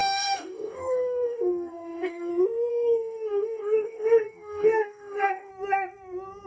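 A bassoon reed blown on its own gives a steady, buzzy squawk that stops just over half a second in. A boxer dog then howls in answer: one long howl that drops lower around two seconds in, then wavers up and down about twice a second.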